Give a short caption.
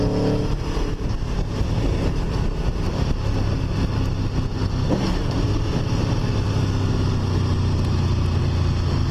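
Aprilia Tuono V4 1100 RR's 65-degree V4 engine through its stock exhaust, heard from the rider's seat. A brief rev blip comes early.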